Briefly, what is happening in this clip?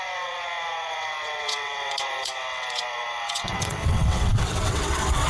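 Police car siren.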